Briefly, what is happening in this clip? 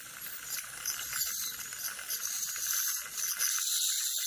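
Satelec piezoelectric ultrasonic dental handpiece with a diamond-coated Perfect Margin tip, finishing crown preparation margins on the teeth. A steady high whine runs under hissing and rattling that come and go in short bursts.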